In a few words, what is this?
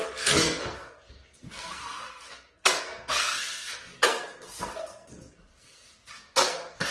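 taping knife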